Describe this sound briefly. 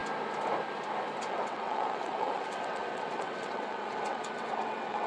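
JR Shikoku 2000-series diesel tilting express railcar heard from the cab, slowing for a station stop. Its running noise carries several whining tones that fall steadily in pitch as it slows.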